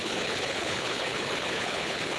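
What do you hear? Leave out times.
Light propeller airplane in flight: a steady rush of wind and engine and propeller noise, heard from outside the cabin.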